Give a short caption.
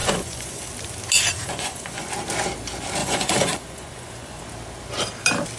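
A toaster oven's metal door opened and shut, with light clanks, taps and scrapes as pizza slices are handled on its metal baking tray.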